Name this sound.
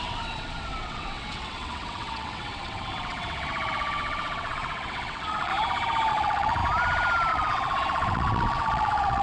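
siren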